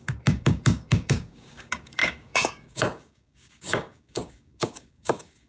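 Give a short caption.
Kitchen knife chopping through Dungeness crab shell on a bamboo cutting board. It comes as quick runs of sharp knocks of blade on wood and shell.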